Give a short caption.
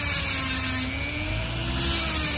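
Small corded rotary tool running with its bit against a chainsaw chain's cutters, sharpening the chain.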